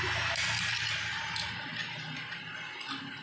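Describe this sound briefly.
Scattered light clicks and taps of pig tusks being handled.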